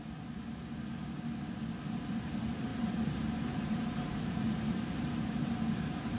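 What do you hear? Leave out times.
Steady hum of a laboratory fume hood's ventilation fan: a low drone with several steady tones above it.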